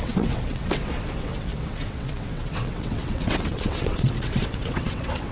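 Dog pacing on stone paving, its claws clicking and scuffing in an irregular patter of quick clicks.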